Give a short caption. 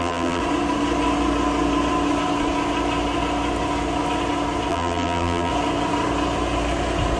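A machine's steady hum: a few constant tones over a low rumble, unchanging throughout.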